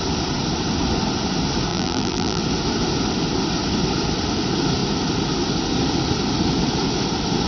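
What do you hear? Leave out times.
Small waterfall cascading over rocks: a loud, steady rush of white water.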